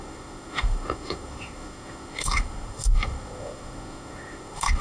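A handful of faint, scattered computer mouse clicks against near silence, as arm-gesture replays are set off one by one.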